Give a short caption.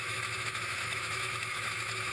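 Top Fuel dragster's supercharged nitromethane V8 idling steadily with no revving.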